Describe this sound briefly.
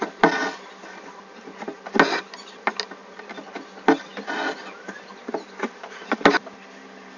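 Hand embroidery in satin stitch.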